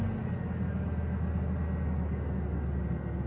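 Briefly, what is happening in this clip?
A few sharp clicks.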